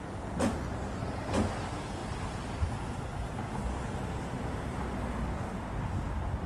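Cars driving slowly past on a city street, a steady low rumble of engines and tyres. Two sharp clacks about a second apart in the first two seconds.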